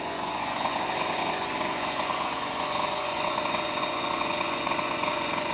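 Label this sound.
chainsaw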